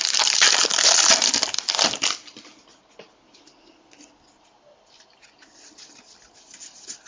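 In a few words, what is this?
card pack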